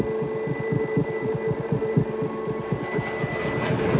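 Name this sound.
mechanical clatter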